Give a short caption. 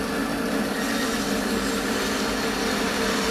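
Bandsaw cutting steadily through a block of red ironbark.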